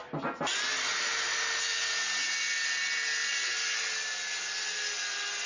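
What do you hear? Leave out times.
DeWalt cordless circular saw running on a track saw guide rail, ripping thick 8/4 ash boards, with a steady motor whine under the cutting noise.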